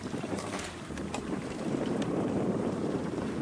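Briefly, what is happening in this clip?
Wind buffeting the microphone over water rushing along the hull of a small motorboat under way. A few short sharp clicks come through it.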